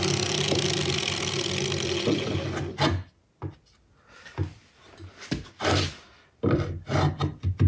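The end of a hickory axe handle being worked down with a steady scrape for about three seconds. Then, after a brief pause, a steel double-bit axe head is pushed on and worked back and forth over the handle's end in a run of short wood-on-metal scraping strokes, testing the fit.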